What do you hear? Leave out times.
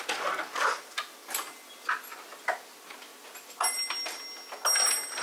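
Apartment front door being unlocked, opened and shut again: a string of clicks, knocks and light metallic rattles from the lock, handle and latch.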